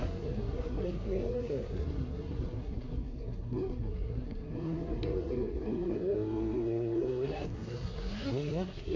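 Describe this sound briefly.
Motocross bike engine being ridden hard, its pitch climbing through the revs and dropping again and again as the rider shifts and comes off the throttle.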